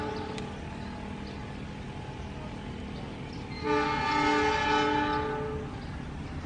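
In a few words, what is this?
train horn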